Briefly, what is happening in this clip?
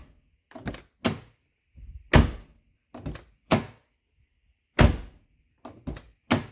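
Lincoln Town Car door being opened and shut over and over.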